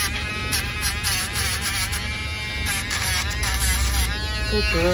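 Dremel rotary tool grinding down a dog's nails: a high, buzzing motor whine whose pitch wavers slightly as it bears on the nail, stopping about four seconds in. A short lower-pitched whine follows near the end.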